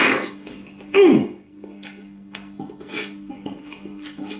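A brief hissing mouth noise at the start, then about a second in a short, loud vocal sound falling in pitch, then faint clicks of chopsticks stirring in a small ceramic sauce bowl, over a steady low hum.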